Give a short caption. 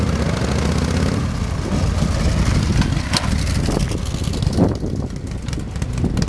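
Motorcycle engines running.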